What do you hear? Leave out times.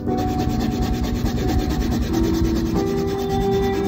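A brown colored pencil shading on paper: a steady, scratchy rubbing of the pencil lead across the sheet in quick strokes.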